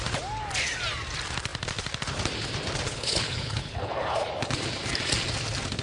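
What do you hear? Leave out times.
Noisecore played by a guitar, drums and vocal trio: a continuous, dense wall of distorted guitar noise over rapid-fire drumming, with a few falling squeals.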